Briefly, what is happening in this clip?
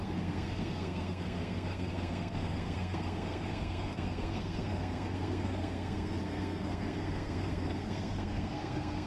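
Diesel engine of a Plasser Unimat track-tamping machine running steadily: a loud, constant low hum that holds at the same level throughout.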